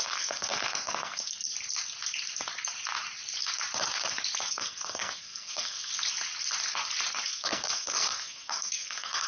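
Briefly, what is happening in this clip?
Rain falling on leaves: an irregular patter of drop taps over a steady high hiss.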